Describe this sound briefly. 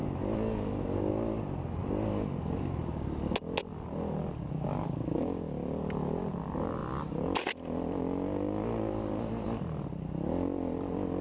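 Off-road dirt bike engine heard from the rider's helmet, revving hard and easing off over and over as it is ridden along a rough trail.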